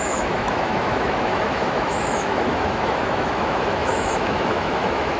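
Steady rush of flowing river water, with a high, thin bird call repeated about every two seconds.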